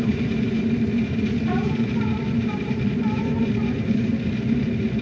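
Steady low hum running throughout, with a faint distant voice about two seconds in.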